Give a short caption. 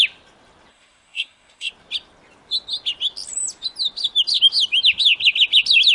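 A male house finch sings five long songs of quick, jumbled warbling notes, with short pauses between them.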